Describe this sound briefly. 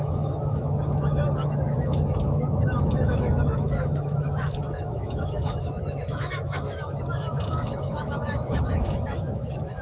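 Steady engine and road hum heard from inside a moving vehicle's cab while driving, with voices over it.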